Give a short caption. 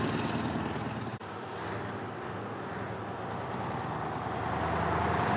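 Scania trucks with open exhaust pipes driving slowly past one after another, their engines loud and deep, each pass swelling and fading.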